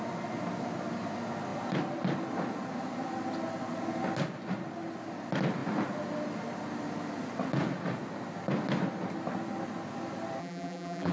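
Aerial fireworks shells bursting in the distance: about eight sharp bangs at irregular gaps of one to three seconds, some in quick pairs, over a steady background.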